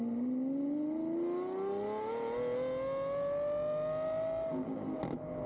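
Car engine accelerating hard, its pitch rising steadily for about five seconds, then dropping as it shifts up and pulling on in the next gear.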